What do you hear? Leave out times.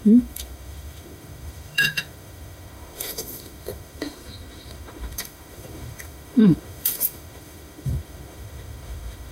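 Close-up eating sounds: a fork and spoon clinking on a ceramic bowl, and chewing and slurping of stir-fried cabbage leaves and water spinach.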